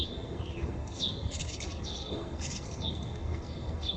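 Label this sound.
bird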